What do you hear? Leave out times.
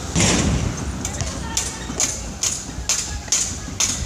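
A basketball bouncing on an outdoor hard court.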